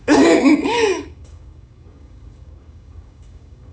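A woman's loud, wordless yell lasting about a second, the pitch bending, given as a mock greeting; then only faint room tone.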